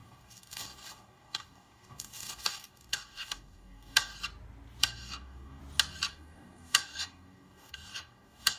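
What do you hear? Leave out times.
Kitchen knife dicing cucumber on a plastic cutting board: crisp slicing cuts, each stroke tapping the board, in quick runs with short pauses between them.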